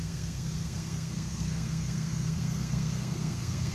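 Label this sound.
engine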